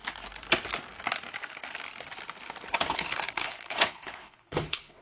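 Stiff clear plastic packaging tray of an action figure being handled and flexed: irregular crackling with sharp snaps of the plastic.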